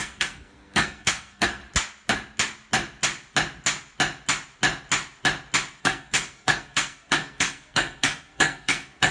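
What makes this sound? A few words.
forging hammer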